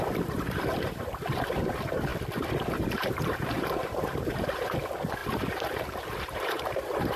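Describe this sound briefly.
Wind buffeting the microphone over waves sloshing and splashing against the hull of a small wooden outrigger boat in choppy sea.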